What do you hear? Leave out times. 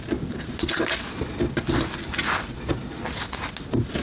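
Slime being kneaded, pressed and pulled apart by hand on a hard surface: a dense run of irregular, sticky crackles and pops.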